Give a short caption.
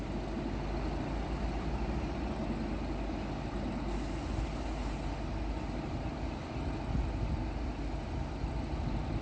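Scania P truck's diesel engine running steadily while its loader crane is worked from the side controls.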